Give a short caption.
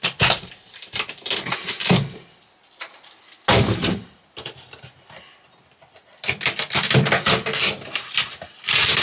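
Thin, delaminating plywood ceiling paneling and trim around an RV skylight being pulled and broken away by hand: irregular cracking, snapping and crinkling, with small pieces breaking off. The wood is water-damaged from a leaking roof.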